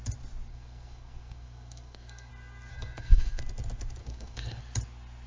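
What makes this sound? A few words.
keyboard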